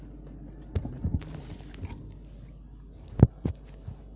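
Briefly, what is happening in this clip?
Handling noise from the recording device.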